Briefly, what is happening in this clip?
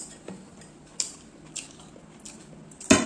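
Close-miked eating sounds of chicken curry and rice eaten by hand: a steady run of short wet smacks and clicks from chewing and fingers working the rice on the plate.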